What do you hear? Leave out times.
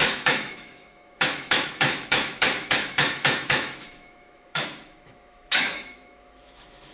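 Chipping hammer knocking slag off a freshly stick-welded bead on 2 mm steel sheet.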